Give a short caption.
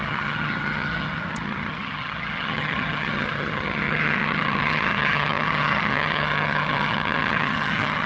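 Eurocopter EC155 helicopter running on the ground with its rotors turning: a steady turbine whine over rotor noise and a low rumble. The sound swells and fades in slow waves.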